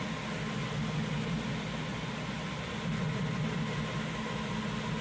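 Chevrolet LS3 6.2-litre V8 idling steadily, a low even hum under a hiss of running noise.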